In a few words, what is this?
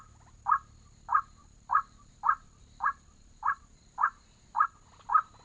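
waterhen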